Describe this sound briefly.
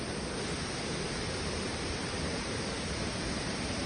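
Waterfall in monsoon flow: a steady, full rushing of falling water.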